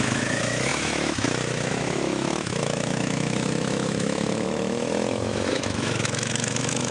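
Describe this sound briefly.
Enduro motorcycle engines running and revving, the pitch rising and falling again and again.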